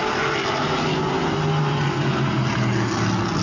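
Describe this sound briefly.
A pack of modified race cars running laps on an asphalt short track, several engines blending together, their pitch swelling up and falling away over and over as the cars come through the turns and down the straights.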